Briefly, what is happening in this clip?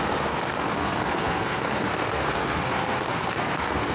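Heavy rain falling steadily, a loud, even hiss of a downpour with no let-up.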